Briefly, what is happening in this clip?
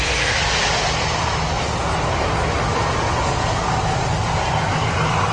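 The Mirage's man-made volcano show at full eruption: a loud, steady deep rumble with a rushing noise over it as the gas fire effects burn.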